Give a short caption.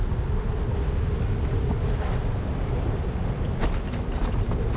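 Wind buffeting the microphone of a bicycle-mounted camera over a steady rumble of tyres on the road, with a few sharp knocks from bumps.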